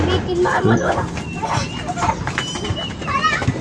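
Background voices talking on and off, some of them high-pitched like children's; no mechanical sound from the car.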